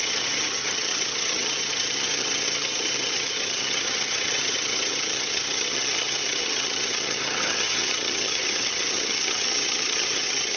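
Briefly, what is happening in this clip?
Woodland Mills HM122 portable bandsaw mill running steadily under load, its engine driving the band blade through a pine log as the saw head is pushed along the cut.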